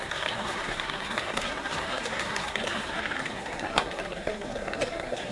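Irizake, sake with dashi and pickled plum, boiling hard in a hammered metal saucepan: steady bubbling with many small pops and one sharper pop about three and a half seconds in.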